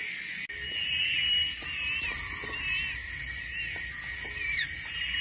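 Short whistled bird calls, repeated many times and bending up and down in pitch, over a steady high insect drone. A low rumble comes in about half a second in.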